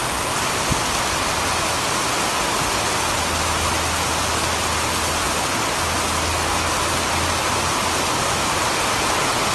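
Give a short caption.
Steady rain falling on a concrete yard and puddles, an even hiss.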